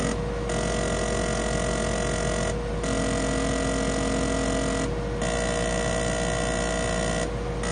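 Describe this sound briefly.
Keihin IB22-NUJ motorcycle fuel injector being pulsed on an injector test bench during a spray pattern test: its solenoid clicks rapidly in a steady buzz.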